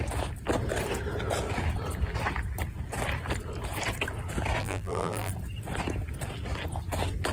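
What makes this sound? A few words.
rattlesnake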